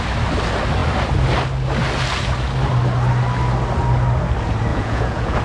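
Pool water rushing and splashing, typical of a wave pool, with wind buffeting the microphone and a steady low hum underneath.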